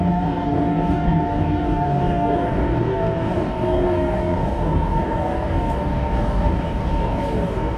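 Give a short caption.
Keikyu 1500 series train's Mitsubishi GTO-VVVF inverter, heard inside the car, whining down in pitch under braking as the train slows into the station.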